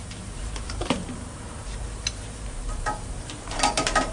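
Light metallic clicks and clinks of small parts and tools being handled at an engine cylinder head. Scattered single ticks come first, then a quick cluster of ringing clinks about three and a half seconds in.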